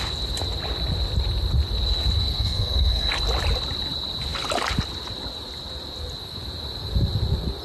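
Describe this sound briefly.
Outdoor ambience with a steady high insect trill, a low wind rumble and light water sloshing, broken by a few small clicks and knocks.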